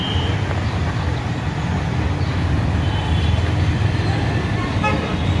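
Outdoor town ambience: a steady low rumble of distant road traffic, with a few faint high-pitched tones and a short click about five seconds in.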